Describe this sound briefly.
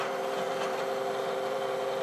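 Indexable face mill on a milling machine cutting through A2 tool-steel TIG weld buildup on a hardened steel rack.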